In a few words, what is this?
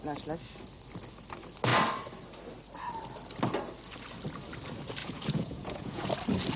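insects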